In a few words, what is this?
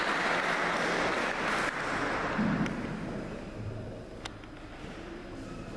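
applause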